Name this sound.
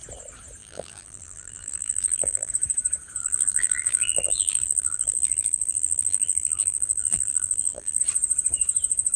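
insect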